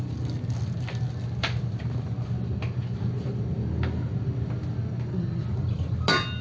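A few light clicks and knocks over a steady low hum. Near the end a loud metallic clang with a short ring, as a metal cooking pot is struck by a spoon.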